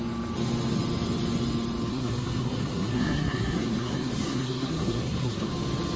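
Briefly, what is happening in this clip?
Hydraulic power unit of a scrap-metal car baler running, its electric motor and hydraulic pump making a steady hum while the press lid is driven closed.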